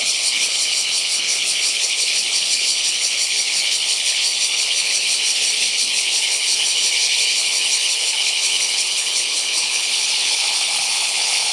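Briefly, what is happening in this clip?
A dense, steady chorus of summer cicadas: a shrill high hiss with a fast pulsing throb.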